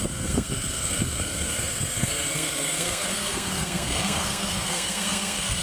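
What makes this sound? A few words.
drone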